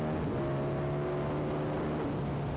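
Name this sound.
motorcycle engine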